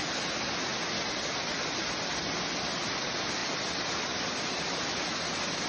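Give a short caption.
Waterfall: a steady rush of falling water.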